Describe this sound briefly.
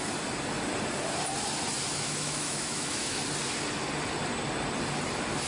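Steady drone of rotational moulding factory machinery: a low hum over a broad hiss, with a few faint clicks.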